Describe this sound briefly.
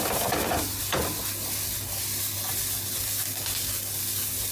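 Gnocchi and green vegetables sizzling in butter and oil in a frying pan, a steady hiss as the pan is tossed and shaken so the food flips. A few sharp knocks stand out.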